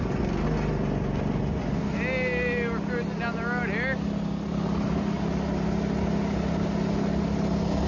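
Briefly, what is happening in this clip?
The golf cart's pull-start gas engine running steadily through its rear exhaust as the cart moves off and drives along.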